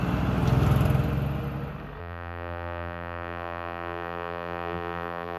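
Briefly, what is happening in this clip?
Engine of an old sugarcane truck heavily loaded with cane, labouring up a hill road.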